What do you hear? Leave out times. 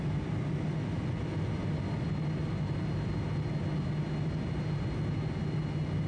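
Jet airliner cabin noise in flight: a steady drone of engines and rushing air with a low hum underneath.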